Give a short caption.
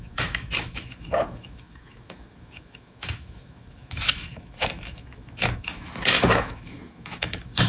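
Irregular small clicks, taps and clatters as a precision screwdriver, tiny screws and small metal and plastic parts of a laptop are handled, while the motherboard is unscrewed and its connectors unplugged.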